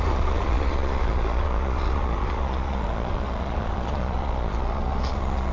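Busy city street traffic: passing cars and a bus, a steady wash of engine and tyre noise with a heavy low rumble.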